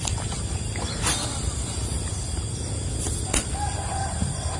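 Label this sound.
click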